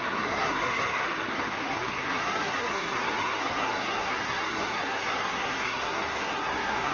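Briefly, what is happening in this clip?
Container freight train's wagons rolling past: a loud, steady rush of steel wheels on rail.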